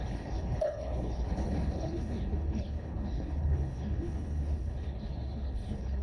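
A pause in the one-man band's playing: a steady low outdoor rumble with faint high chirps, broken by one sharp knock about a second in that rings briefly.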